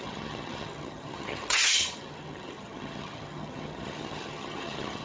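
A Tokyo Marui gas airsoft pistol firing a single shot: one sharp crack, a fraction of a second long, about two seconds in, with only low room hiss around it.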